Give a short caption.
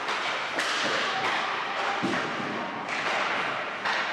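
Ice hockey play on a rink.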